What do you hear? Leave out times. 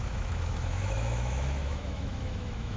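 A tractor's diesel engine drawing near, its note rising and falling several times with the throttle.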